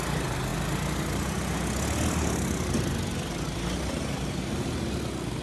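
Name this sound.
ATV engine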